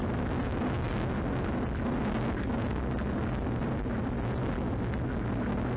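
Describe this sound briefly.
Loud, steady wind rush and road rumble on a bicycle-mounted action camera's microphone while a road bike rides at speed.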